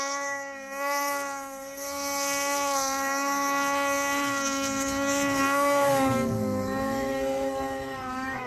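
Two-stroke snowmobile engine running hard at high revs with a steady pitch. The revs drop briefly about five and a half to six and a half seconds in and then climb back, and they waver near the end.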